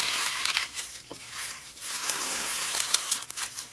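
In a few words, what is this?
slime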